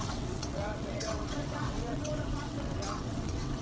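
A long metal ladle stirring and scraping chicken in a bubbling, milky handi gravy in a steel wok over a gas flame. The gravy sizzles steadily under irregular clinks of the ladle against the pan.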